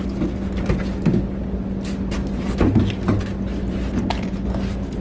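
Hands handling raw, seasoned Cornish hens in a disposable aluminium foil pan: soft squishes of the wet skin and scattered light clicks and crinkles of the foil, a little louder about three seconds in, over a steady low hum.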